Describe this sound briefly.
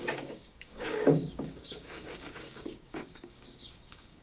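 Wooden spoon stirring and scraping thick wet henna paste in a glazed clay bowl, making irregular short, soft sounds.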